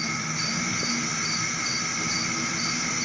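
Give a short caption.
Insects chirping.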